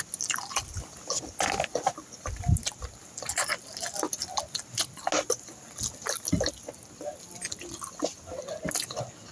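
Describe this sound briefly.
A person chewing and eating fish stew with rice by hand, close to the microphone.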